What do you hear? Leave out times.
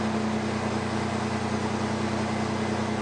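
1998 Toyota 4Runner with a Flowmaster 50 Series muffler idling steadily, heard at the exhaust tip.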